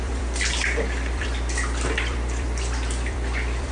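Water dripping and trickling from a plastic bowl into a fish tank, with a few small splashes about half a second in and again midway, over a steady low hum.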